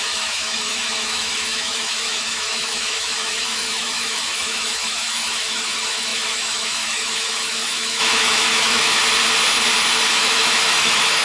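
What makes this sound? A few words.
bandsaw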